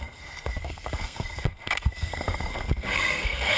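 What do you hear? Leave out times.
KTM enduro dirt bike engine being ridden, its pitch rising and falling with the throttle, with frequent knocks and rattles from riding over rough ground.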